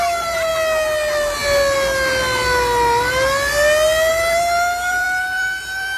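Siren wailing: one slow glide down in pitch over about three seconds, then back up again over the next three.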